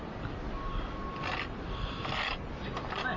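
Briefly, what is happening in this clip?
Steel brick trowel scraping and scooping mortar on a mortar board and spreading it onto bricks.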